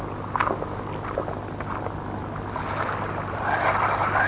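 A steady low engine drone that swells into a louder, wavering hum in the last second or so, with a few light clicks near the start.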